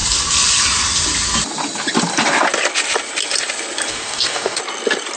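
A kitchen tap running over the metal pieces of a stovetop moka pot as they are rinsed and scrubbed, with scattered light metallic clinks and taps.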